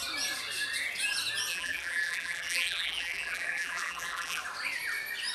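White-rumped shamas singing loudly and without pause, several birds at once: overlapping rich whistled phrases, rapid chattering trills and harsh notes.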